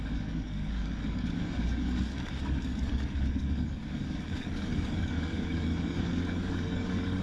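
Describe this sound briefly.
Rally car engine running hard, heard on board while driving fast on a dirt track, with its pitch shifting up and down over a steady rumble of road and wind noise.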